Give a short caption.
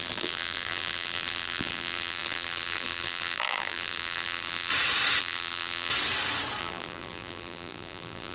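Vegetables sizzling in a miniature metal wok over a small gas flame, stirred with a little wooden spoon that clicks and scrapes against the pan.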